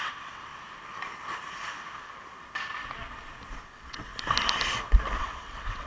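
Ice skate blades scraping and cutting on the ice as the wearer skates out from the bench, with wind rumbling on the head-mounted camera's microphone from about two and a half seconds in. A quick cluster of sharp clicks about three and a half to four and a half seconds in.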